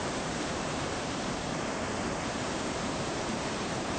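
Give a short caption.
Skeena River floodwater rushing and churning white around a concrete bridge pier: a loud, steady rush of water.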